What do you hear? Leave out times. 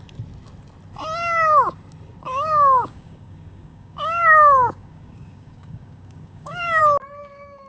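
A cat meowing over and over.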